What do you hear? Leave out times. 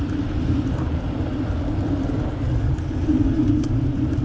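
Wind rushing over a handheld or bike-mounted camera's microphone, mixed with road traffic noise, while riding a bicycle along a city road.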